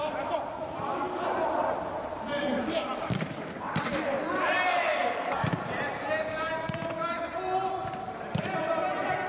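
Footballers shouting and calling to each other, some calls held long, with several sharp thuds of a football being kicked on artificial turf.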